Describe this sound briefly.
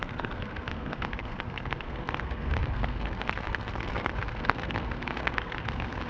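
Steady rain falling.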